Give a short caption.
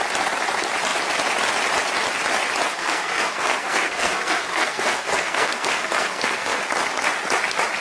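Studio audience applauding.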